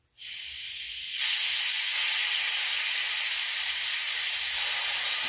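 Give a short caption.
Pneumatic bellows air jack being lowered, its air escaping in a steady hiss.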